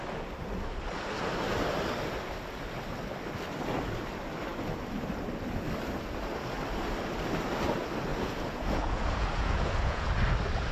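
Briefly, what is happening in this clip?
Sea waves surging and washing over shoreline rocks, the noise rising and falling with each surge.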